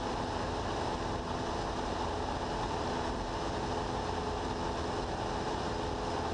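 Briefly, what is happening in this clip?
Cessna single-engine light airplane's piston engine and propeller running steadily in flight, heard inside the cabin as an even drone with a steady hum of tones over rushing air noise.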